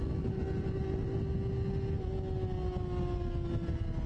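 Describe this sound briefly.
Kawasaki Ninja sport bike's engine under way, its revs climbing and dropping several times with throttle and gear changes, over a steady low rumble of wind on the microphone.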